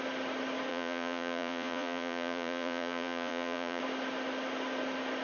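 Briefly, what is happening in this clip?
Steady drone of a running electric appliance: an even hiss with a constant low hum that does not change.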